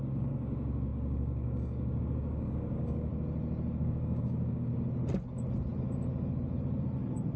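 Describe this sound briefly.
Heavy goods lorry's diesel engine heard from inside the cab while driving, a steady low hum whose note steps up and down several times as it changes gear and speed. A few sharp knocks cut through.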